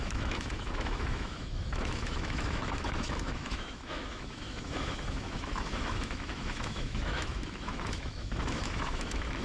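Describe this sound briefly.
Mountain bike ridden over rough trail: a steady heavy rumble, with frequent sharp knocks and clatter from the bike jolting over rocks and bumps.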